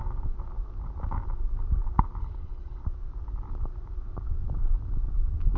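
Muffled underwater sound of a stream heard through a submerged camera: a steady low rumble of flowing water with scattered knocks and clicks, the sharpest about one and a half seconds in.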